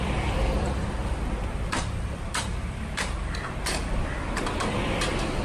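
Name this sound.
gate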